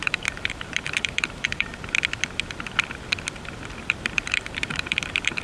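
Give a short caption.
Raindrops tapping irregularly on a hard surface close to the microphone.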